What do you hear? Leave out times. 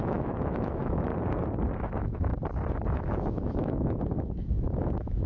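Wind buffeting the microphone of a camera on a moving bicycle, a steady, uneven low rush throughout.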